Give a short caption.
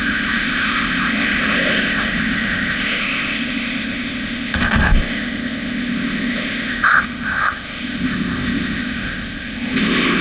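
Quadzilla X8 quad bike engine running as it is ridden over rough muddy ground, revving up and easing off several times.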